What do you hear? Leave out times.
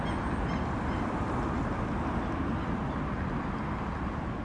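City street traffic noise.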